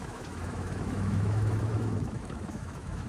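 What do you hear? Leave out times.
Old Chevrolet pickup truck heard from inside the cab while driving: a steady low engine and road rumble.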